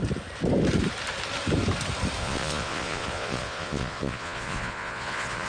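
Peugeot 407 SW estate's petrol engine running as the car drives slowly past, with wind buffeting the microphone in strong gusts, the loudest about a second and one and a half seconds in.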